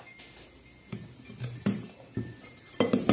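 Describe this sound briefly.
Metal fork scraping and clinking against a ceramic bowl as flour is mixed into a curd-cheese batter to form dough.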